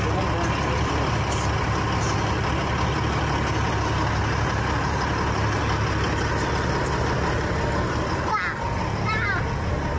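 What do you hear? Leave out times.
Semi truck's diesel engine idling steadily, a low even rumble.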